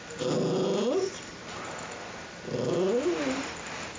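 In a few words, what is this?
pet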